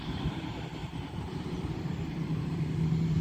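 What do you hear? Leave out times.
Twin-engine jet airliner's engines running at low power as it taxis on the runway: a steady low hum and rumble.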